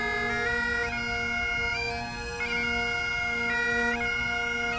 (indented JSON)
{
  "title": "Tempelhof, Berlin - bagpipe player practising",
  "date": "2013-08-11 16:00:00",
  "description": "3 bagpipe players practising on Tempelhofer Feld, surrounded by the noise of the nearby Autobahn.\n(Sony PCM D50, DPA4060)",
  "latitude": "52.47",
  "longitude": "13.40",
  "altitude": "50",
  "timezone": "Europe/Berlin"
}